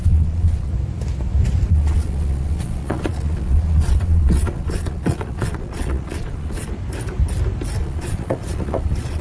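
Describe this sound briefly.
Socket ratchet clicking as a bolt is backed out.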